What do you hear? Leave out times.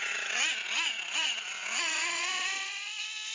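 HPI F4.6 two-stroke nitro engine of a radio-controlled Traxxas T-Maxx monster truck revving up and down as the truck drives, its pitch rising and falling.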